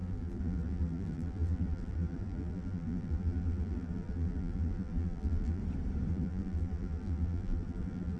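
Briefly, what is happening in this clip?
Cabin noise inside a Boeing 787-9 taxiing: a steady low rumble from its Rolls-Royce Trent 1000 engines at taxi power, with a faint steady hum above it.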